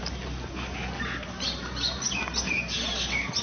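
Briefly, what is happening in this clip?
Short, high-pitched animal chirps and squeaks, many of them in quick succession, some sliding in pitch.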